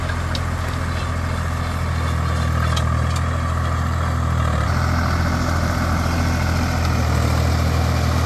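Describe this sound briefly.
Swaraj 744 FE tractor's three-cylinder diesel engine running steadily under load, driving a rotary tiller through flooded paddy mud.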